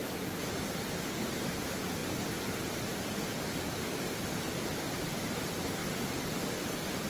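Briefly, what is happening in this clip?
Waterfall pouring over stepped rock ledges: a steady, unbroken rush of falling water.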